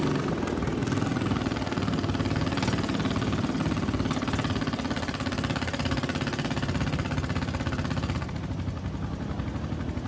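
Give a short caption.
A vehicle engine running steadily.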